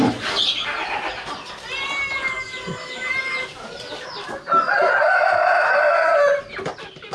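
A rooster crowing once, a long call about four and a half seconds in, with shorter chicken calls before and after it. A sharp knock right at the start is the loudest single sound.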